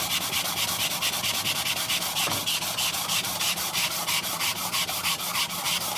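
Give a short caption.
Coarse sandpaper taped to a flat plywood board, rubbed back and forth by hand across the aluminium deck of a Honda D16Y8 engine block.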